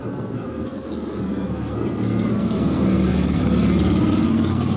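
An engine running steadily, growing louder about two seconds in and holding there.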